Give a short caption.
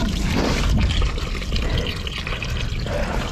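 Shovel scraping and chopping in wet, muddy soil, with wind buffeting the microphone.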